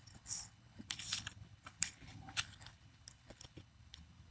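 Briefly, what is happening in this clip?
Origami paper being folded by hand: faint, irregular crinkles and rustles as the corners are brought over and the creases pressed flat.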